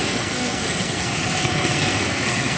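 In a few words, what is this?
ambient noise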